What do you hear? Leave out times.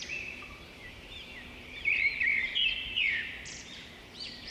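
Small birds chirping and twittering.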